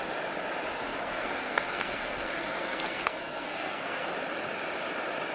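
Portable gas camping stove burning with a steady rushing hiss, with a couple of faint clicks partway through.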